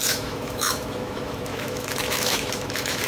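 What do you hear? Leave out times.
Close-up eating sounds: a person chewing and biting food.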